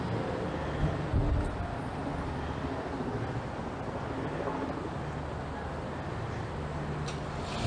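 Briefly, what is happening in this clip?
Road traffic noise: a steady low rumble of passing vehicles.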